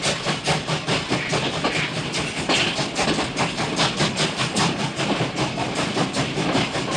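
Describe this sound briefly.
Steam locomotive running at speed.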